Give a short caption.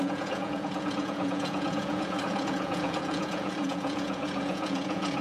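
GE LM2500 gas turbine turning over after its test run.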